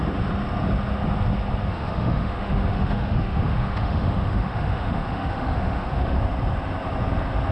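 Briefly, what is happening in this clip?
Plow truck driving slowly, its engine running with a steady rumble of road and wind noise and a hum that shifts pitch a few times.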